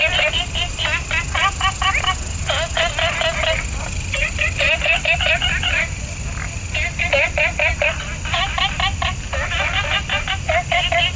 青蛙阿婆家, Taomi Ln., Puli Township - Frogs and Insects called
Frogs chirping, Insects called, Small ecological pool
Nantou County, Puli Township, 桃米巷11-3號, 3 September 2015